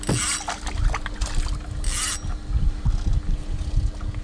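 Wind rumbling on the microphone and water washing against the side of a boat on open sea, with two short hisses of water and a faint steady hum underneath.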